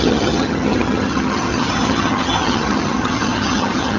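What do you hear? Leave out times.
Automatic drinking-straw bending machine running: a loud, even mechanical noise of its feed rollers and bending mechanism, with faint light ticks.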